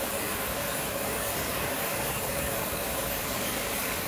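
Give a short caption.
Torches of a CNC gantry cutting machine cutting through steel plate: a steady hiss of the cutting jets, with a steady hum underneath.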